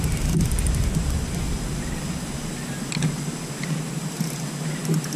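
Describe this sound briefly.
Bass boat's trolling motor humming.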